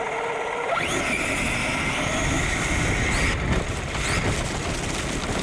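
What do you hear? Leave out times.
Traxxas Sledge RC monster truck on 6S power heard from its onboard camera: the brushless motor and drivetrain whine rising and falling with the throttle over tyre and wind noise.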